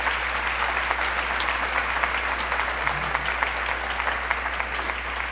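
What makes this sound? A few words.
applause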